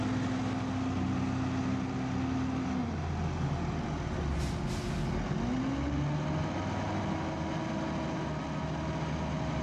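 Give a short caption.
Diesel engines of a New Holland tractor and a JCB loading shovel running steadily, with a few sharp knocks.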